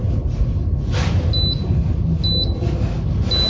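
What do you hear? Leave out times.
Electric hob's touch controls beeping: seven short, high beeps, the first two spaced out and the rest coming quickly, as the heat is set to one below the highest setting.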